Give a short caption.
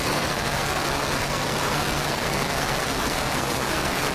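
Model airplane in flight heard through an onboard keychain camera's microphone: a loud rush of wind over the mic mixed with the steady drone of the propeller motor, which shifts pitch a few times.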